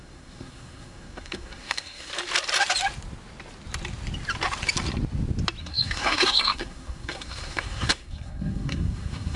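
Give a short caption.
Metal floor jack and its long handle being set down and positioned: repeated clanks, rattles and scraping in separate bursts, with sharp clicks in between.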